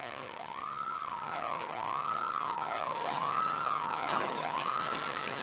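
Fire engine siren wailing in repeated cycles, each a quick rise in pitch followed by a slower slide down, about once every second and a quarter.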